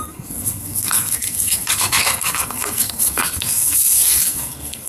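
Handling noise of a Zippo lighter's cardboard gift box and its packing paper: a run of light clicks and taps with rustling, and a brief scraping hiss about three and a half seconds in. A short beep sounds just after the start.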